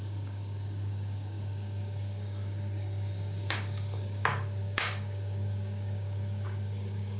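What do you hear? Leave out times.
Scattered clicks and knocks of a plastic Geberit cistern fill valve (ball cock) being handled and cleaned in a ceramic washbasin, over a steady low hum.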